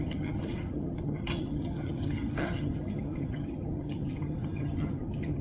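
Two cats chewing and biting raw chicken frames: wet squishing of meat mixed with small crackling clicks of bone, and two sharper cracks about a second and a half and two and a half seconds in. A faint steady hum lies underneath.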